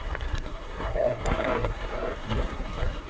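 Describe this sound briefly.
Front-mounted camera on a mountain bike riding a rough dirt trail: continuous rumble and rattle from the trail and the mount, full of sharp knocks.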